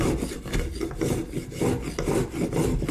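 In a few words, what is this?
woodworking hand tool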